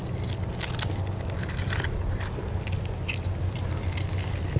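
Avocado flesh being squeezed and mashed by hand into a bowl of chicken cubes: soft wet squishes with small crackles, over a low steady hum.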